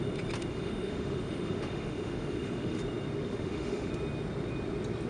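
Steady cabin rumble of an Airbus A330-200 taxiing after landing, heard from inside the passenger cabin, with a faint high whine over it and a few faint clicks.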